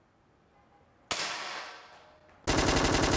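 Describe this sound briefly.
Gunshots.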